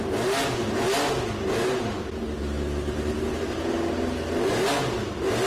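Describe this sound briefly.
A 2.4-litre naturally aspirated four-cylinder Nissan race engine running on its first start after a rebuild, with repeated clusters of quick throttle blips between steadier stretches.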